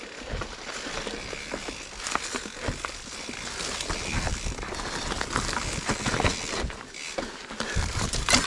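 Mountain bike riding over a rough dirt trail: rolling tyre noise and low rumble with irregular clattering knocks and rattles as the bike goes over bumps.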